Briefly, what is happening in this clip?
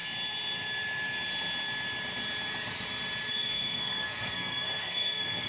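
Cordless drill running steadily at full speed with a high whine, its bit boring into a car's body panel.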